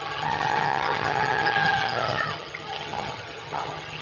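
A rooster crowing once in the background, a long call of about two seconds that starts about half a second in and drops in pitch at the end. A few light clicks of forks on plates sound around it.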